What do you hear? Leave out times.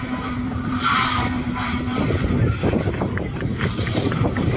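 Rally car engines running hard at high revs, with wind buffeting the microphone.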